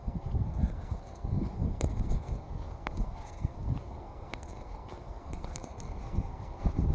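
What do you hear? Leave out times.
Walking on a woodland footpath.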